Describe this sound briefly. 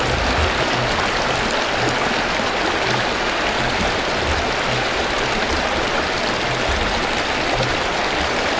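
Steady rush and splash of water pouring from inlet pipes into concrete trout raceways, a continuous flowing-water sound without change.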